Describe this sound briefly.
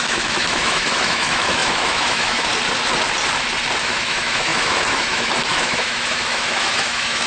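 Frozen broccoli florets sizzling and crackling steadily in olive oil that was preheated for two minutes: ice on the frozen florets spitting in the hot oil.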